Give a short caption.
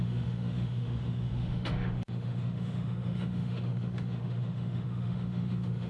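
Steady low hum with a handful of sharp clicks of small brass screws, nuts and a screwdriver being handled on a workbench cutting mat.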